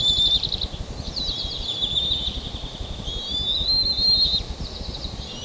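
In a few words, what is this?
bald eaglet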